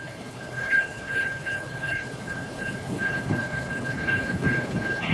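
Railway crossing warning bell ringing in steady, regularly spaced dings about two to three times a second, over a low rumble. The crossing's automatic warning devices have been reported defective.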